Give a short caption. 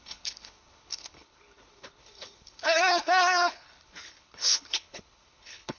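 A man's nervous, quavering whimper.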